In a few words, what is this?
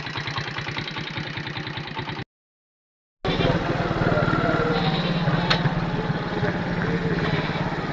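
motorcycle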